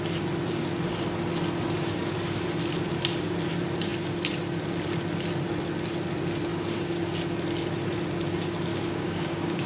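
Chicken in sauce simmering in a wok on a gas burner, with a steady low hum underneath and a few faint clicks.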